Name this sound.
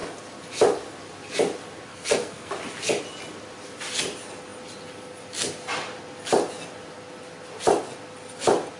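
knocking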